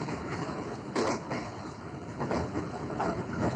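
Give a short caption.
Passenger train running, heard from inside the carriage: a steady rumble with many irregular knocks and clicks.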